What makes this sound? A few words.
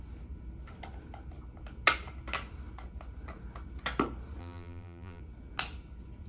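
battery box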